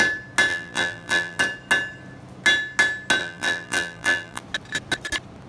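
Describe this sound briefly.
Hand hammer striking red-hot flat bar steel on an anvil, hand-forging the bar into a bend, with the anvil ringing at each blow.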